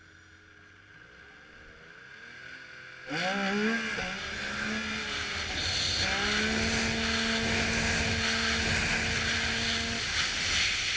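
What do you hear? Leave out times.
Stock 600-class racing snowmobile engine launching down a grass drag strip.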